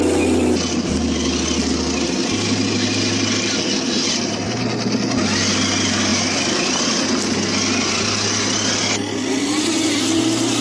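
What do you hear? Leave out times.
1/10-scale RC crawler trucks driving through a shallow muddy stream: electric motor and gear whine rising and falling with the throttle, with water splashing.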